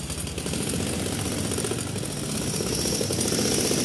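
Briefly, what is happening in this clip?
Motorcycle engines passing at a walking pace, rising and fading in waves.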